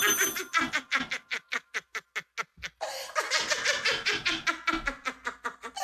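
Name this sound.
laughter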